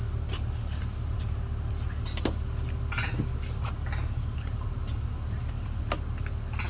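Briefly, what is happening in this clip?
Steady, high-pitched chorus of insects.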